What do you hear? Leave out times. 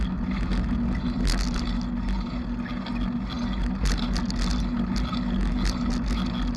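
Bicycle riding noise.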